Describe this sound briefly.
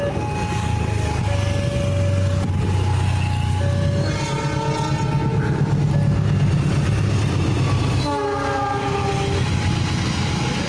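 Level-crossing warning signal alternating between two tones, while a diesel-hauled passenger train approaches and passes. The locomotive engine builds to a low rumble.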